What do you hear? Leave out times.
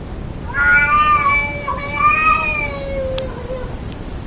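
Calico house cat yowling territorially at another cat outside.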